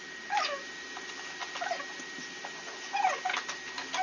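An animal whining in three short whimpers that slide in pitch, a little under a second apart at first, then a longer gap before the last.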